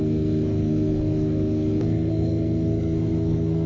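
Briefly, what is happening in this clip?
Mariner outboard motor running steadily under way.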